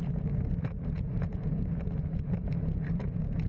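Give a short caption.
A car driving at a steady pace: even engine drone and road noise, with scattered small knocks and rattles.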